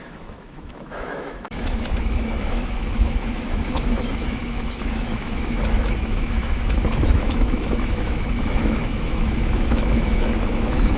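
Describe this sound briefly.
Riding noise of an electric mountain bike on a rough trail, picked up by a chest-mounted GoPro: a steady rumble of wind and tyres with frequent clicks and rattles.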